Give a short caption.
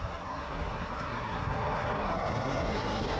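A vehicle passing by.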